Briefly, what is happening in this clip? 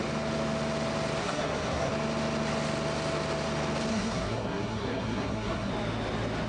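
Fire apparatus engines and pumps running steadily: a constant droning hum with a steady higher tone over it. The pitch and mix change abruptly a few times.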